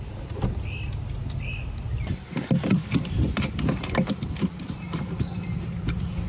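Hand screwdriver driving a small self-tapping screw through a sensor clip into a plastic cooler liner: scattered small clicks and creaks, with a sharp knock about two and a half seconds in and another near five.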